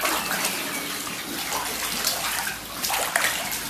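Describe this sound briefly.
Water sloshing and splashing as a crowd of crocodiles shifts and swims in a shallow pool.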